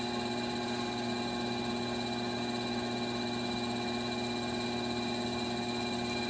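Electric potter's wheel running at a steady speed, giving a constant motor hum made of several even tones.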